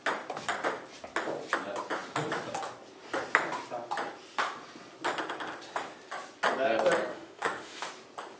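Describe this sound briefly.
Table tennis ball clicking off bats and the table in quick succession during rallies.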